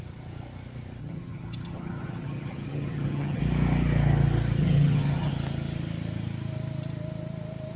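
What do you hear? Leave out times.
Outdoor countryside ambience.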